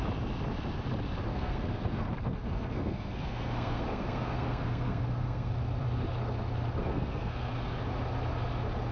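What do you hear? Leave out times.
Steady wind rush and road noise while riding along a highway, with a low hum underneath.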